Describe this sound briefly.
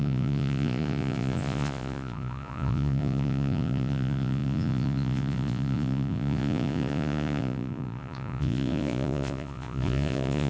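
A vehicle engine running with a steady low hum that dips and shifts a few times.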